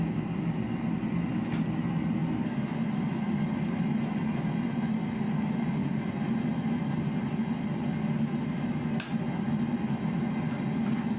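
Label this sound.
forge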